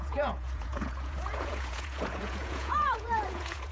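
Feet splashing through shallow creek water, with a couple of short wordless high calls from the kids near the start and about three seconds in.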